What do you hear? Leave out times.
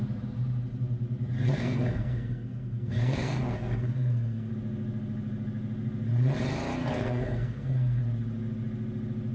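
Car engine revving.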